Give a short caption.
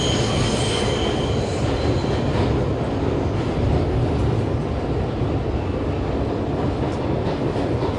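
R62 subway car running through the tunnel.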